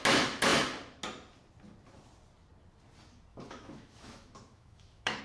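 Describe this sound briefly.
Hammer driving a steel roll pin into a riding mower's steering shaft.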